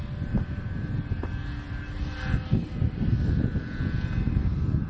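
Radio-controlled model Zero airplane's engine and propeller droning in flight overhead, a thin steady tone. Heavy wind rumble on the microphone runs underneath.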